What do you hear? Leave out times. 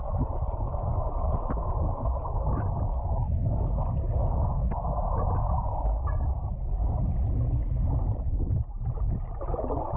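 Loud, muffled rush and gurgle of churned water and bubbles, heard through a camera microphone held underwater in a swimming pool, as a swimmer kicks with short swim fins.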